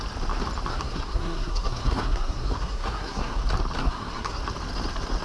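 Bicycle rolling over a rough dirt track: the tyres on gravel and the bike rattling give many small clicks over a steady rush, with wind rumbling on the microphone.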